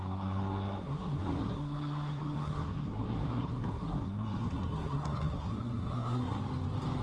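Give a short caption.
2005 Pontiac Grand Prix's engine running hard, heard from inside its cabin, its pitch rising and falling with the throttle as it laps the track.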